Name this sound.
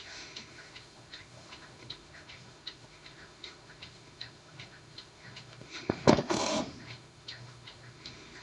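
clock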